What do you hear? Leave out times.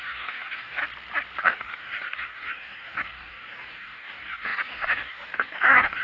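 A flock of mallard and white domestic ducks quacking and chattering in short, irregular calls.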